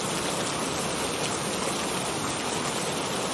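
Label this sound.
rain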